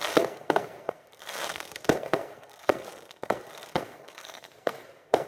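Aerial fireworks going off one after another: about ten sharp bangs over a few seconds, irregularly spaced, with crackling and hissing between them.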